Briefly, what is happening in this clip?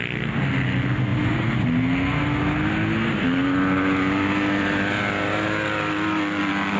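Several dirt-bike engines revving hard and accelerating on an ice track, their pitch rising and falling again and again as the bikes go round.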